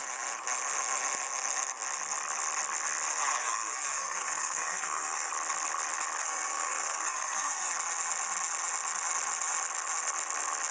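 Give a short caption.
Miniature dynamo-style electric motor driving a scale-model drill press, running steadily with a high, hissing whine as a fine bit drills into a small copper plate.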